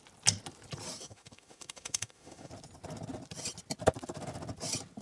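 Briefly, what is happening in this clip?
Wire whisk beating thick, still-lumpy waffle batter in a bowl: quick, irregular wet ticks and patters of the wires stirring the batter and tapping the bowl.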